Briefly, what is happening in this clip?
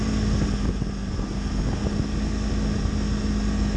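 Snowmobile engine running steadily while riding.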